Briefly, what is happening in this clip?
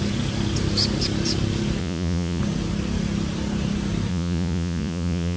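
Outdoor ambience.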